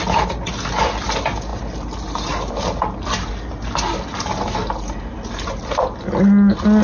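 A spoon stirring a pot of canned red kidney beans with sausage and tomato paste: wet, liquid sloshing with scattered small clicks of the spoon against the pot, over a steady low hum. A short voice sounds near the end.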